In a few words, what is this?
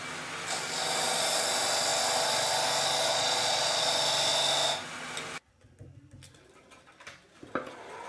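wood lathe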